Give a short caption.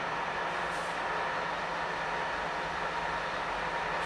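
Scania K230UB bus engine, a 9-litre five-cylinder diesel, heard from inside the saloon, running steadily with body and road noise.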